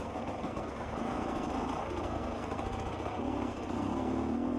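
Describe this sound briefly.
Off-road dirt bike engine running as it is ridden.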